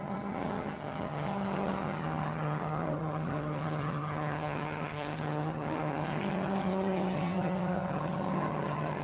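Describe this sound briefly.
Four-cylinder stock car engines racing, several engines at high revs at once, their pitches rising and falling as the cars lift and accelerate through the turns.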